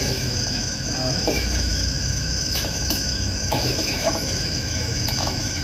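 Steel ladle stirring and scraping in a steel pot of thick milk tea, with a few light clinks against the pot, the loudest near the end. A cricket trills steadily in the background.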